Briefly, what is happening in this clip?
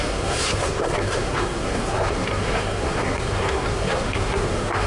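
Eating by hand.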